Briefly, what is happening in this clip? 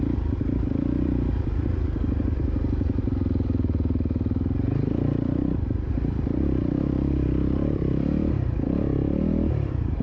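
Off-road dirt bike engine running under load on single-track, the engine note rising and falling as the throttle is opened and rolled off, with several brief drops in between.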